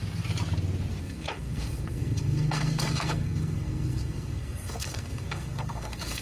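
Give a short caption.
Clay roof tiles clinking and knocking against each other as they are shifted, with scraping in the debris between them. A steady low rumble runs underneath.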